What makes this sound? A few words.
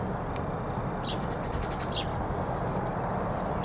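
bird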